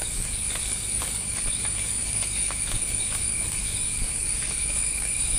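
Steady, high-pitched chorus of forest insects, several unbroken shrill tones at once, with a few faint clicks.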